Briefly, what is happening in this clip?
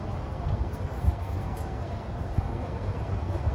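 Wind buffeting the microphone as a steady low rumble.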